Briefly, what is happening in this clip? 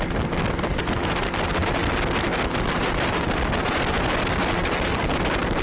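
Small fishing boat's outboard motor running steadily under way, with heavy wind buffeting the microphone.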